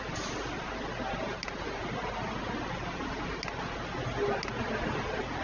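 Four sharp computer mouse clicks, one to two seconds apart, over a steady background hiss.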